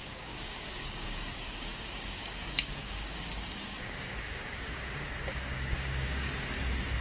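Water pouring from a kettle into a small porcelain teapot onto loose black tea leaves: a steady rushing hiss in the second half. About two and a half seconds in, a single sharp click.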